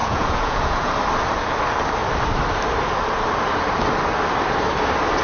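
Steady outdoor rumble and hiss: wind on the microphone over distant city traffic.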